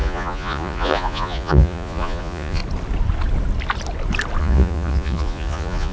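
Kayak paddling on calm water: light splashes and drips from the paddle, with one sharper knock about one and a half seconds in, over a low wind rumble on the microphone.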